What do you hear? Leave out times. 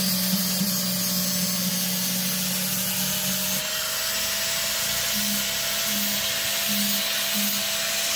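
Electric angle grinder running steadily, its abrasive disc grinding down a chopper's wooden handle.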